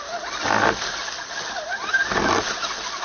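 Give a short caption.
Redcat Gen7 RC crawler driving over rough trail, with a few sharp knocks as it jolts over rocks.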